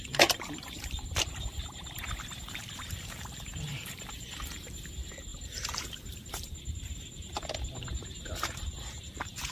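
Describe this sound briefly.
Hands digging and feet wading in shallow, muddy water: sloshing and splashing.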